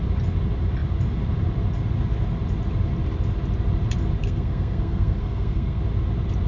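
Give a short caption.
Steady drone of a car heard from inside its cabin, with a few steady tones in it and scattered light clicks.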